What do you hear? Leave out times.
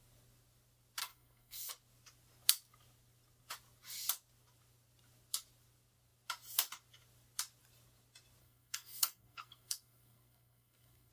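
Aluminium tripod legs being extended section by section.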